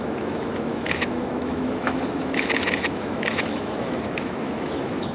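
Outdoor background of distant, indistinct voices over a steady hiss, broken by a few sharp clicks, with a quick run of them about two and a half seconds in.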